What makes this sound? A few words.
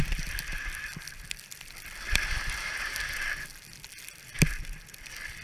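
skis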